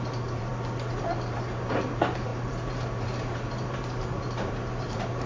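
Steady low hum with faint scattered clicks, and one sharper click a little over two seconds in.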